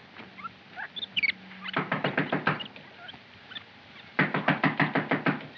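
Animal calls: two quick runs of short, evenly spaced calls, the first about one and a half seconds in and the longer one near the end, with a few faint high chirps shortly before the first run.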